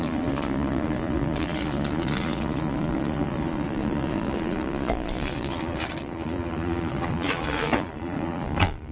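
Steady whirr of a kitchen fan with a low hum. Near the end come two sharp knocks, about a second apart, as the hot cake tin is set down on the gas hob's metal pan supports.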